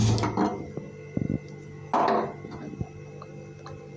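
Gas stove burner under a kadai being turned on and lit: a sudden burst of noise at the start and a louder one about two seconds in.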